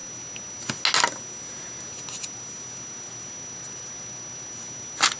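Short clicks and taps of hard craft items being handled on a cutting mat (a glue tube set down, beads and a metal pin knocking together): a loud cluster about half a second in, a faint pair a little later, and a few more near the end.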